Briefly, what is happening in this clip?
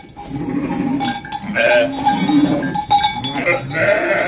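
Sheep and lambs bleating, many quavering calls one after another and overlapping, some loud and close.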